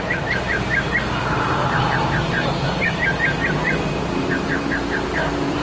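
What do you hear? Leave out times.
A small songbird singing outdoors.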